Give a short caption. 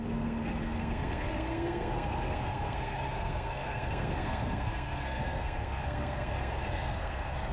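Caterpillar 289D compact track loader's diesel engine running under load, driving a power box rake's hydraulic rotor through soil.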